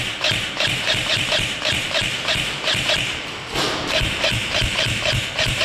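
Airsoft Scorpion Evo replica being fired in quick single shots, each a sharp crack, about three a second. There is a short pause about two-thirds of the way through, then the shots come a little faster.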